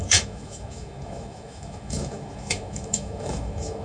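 Hard plastic parts of a Traxxas TRX4 chassis clicking as they are handled and pried at: one sharp click about a third of a second in, then a few fainter clicks.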